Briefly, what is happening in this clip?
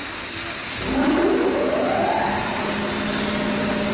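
A bed-liner spray gun hisses steadily on compressed air as Raptor liner is sprayed.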